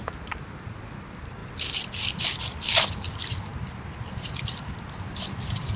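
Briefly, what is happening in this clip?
Gray squirrel rummaging in dry leaf litter close to the microphone: repeated bursts of crackling rustles and scratchy clicks, over a steady low rumble.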